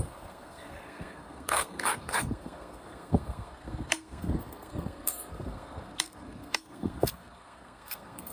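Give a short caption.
Copper-tipped billet striking and grinding the edge of a sawn stone slab in flintknapping: a quick run of light clicks.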